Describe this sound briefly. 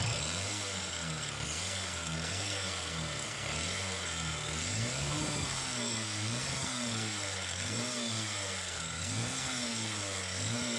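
Honda CB Shine's single-cylinder four-stroke engine idling.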